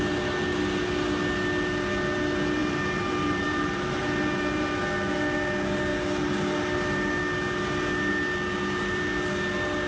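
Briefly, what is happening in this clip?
CNC router with a 6 kW HSD spindle cutting a particleboard sheet, its dust extraction running. It makes a loud, steady machine whine of several held tones over a dense rushing noise that doesn't let up.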